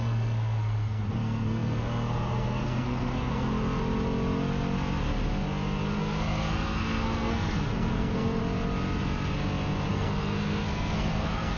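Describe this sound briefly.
Alfa Romeo 156's 3.2-litre V6 race engine heard from inside the cockpit, running hard at racing speed. Its pitch keeps climbing and falling with the gear changes.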